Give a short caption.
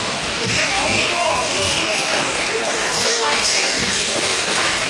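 A basketball bouncing on a hardwood gym floor, with repeated impacts, amid players' and spectators' voices in a large gymnasium.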